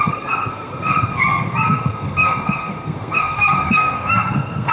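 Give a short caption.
Drever hound baying on the track of a roe deer.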